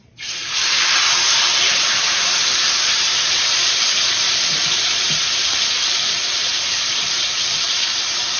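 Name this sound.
frying chicken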